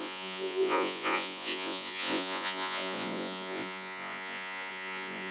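Bhuna chicken frying in its masala in a pan, sizzling steadily, while a metal spatula stirs it, with a run of scrapes and knocks against the pan between about a half and two and a half seconds in.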